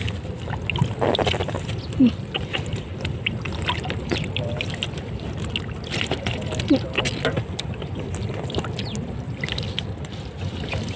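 Water splashing and dripping: scattered small splashes and sharp clicks, irregular throughout.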